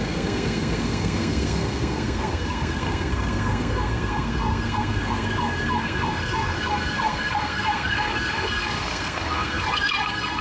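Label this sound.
siren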